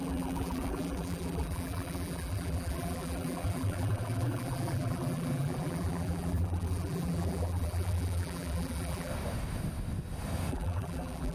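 Steady low engine rumble with a droning hum that swells from about three and a half to eight and a half seconds in.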